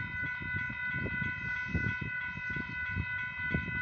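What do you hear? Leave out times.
Level crossing alarm bell ringing steadily as a train approaches.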